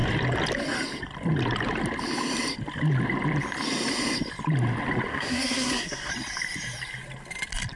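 Scuba regulator breathing heard underwater: a bubbly, gurgling exhale about every second and a half, with a few hissing inhales between them.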